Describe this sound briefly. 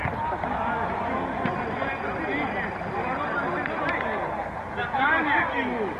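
Voices of football players and spectators calling out across an open-air pitch.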